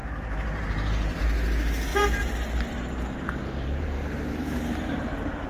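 Low rumble of road traffic, with one short horn toot about two seconds in.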